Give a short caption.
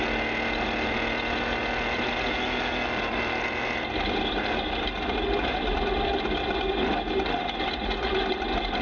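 Toyota-based off-road race truck running hard at speed on a dirt road.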